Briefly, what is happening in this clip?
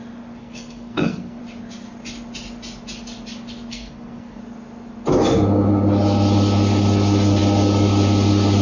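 Rapid clicking in short bursts and a single knock as the bowling ball is set on the spinner.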